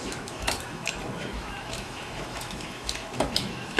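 Light scattered ticks and clicks of a hand driver working a bolt loose on a Ninebot Mini scooter's frame, with a louder click near the end, over a steady low hum.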